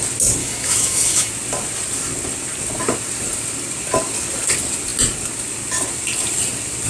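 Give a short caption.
Wooden spatula stirring chicken and potato pieces in a large aluminium pot.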